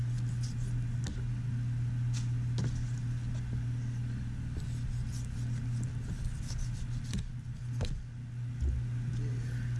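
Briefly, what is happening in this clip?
A steady low machine hum, with scattered short knocks and taps as a knife trims meat and bone on cardboard.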